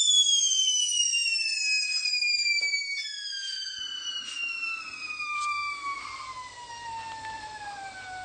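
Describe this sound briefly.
Stainless-steel stovetop whistling kettle.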